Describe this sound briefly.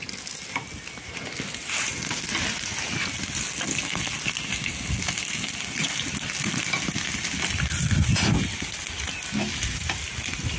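Skewered marinated chicken and meat sizzling over hot charcoal in a mangal, with fat crackling and popping on the coals.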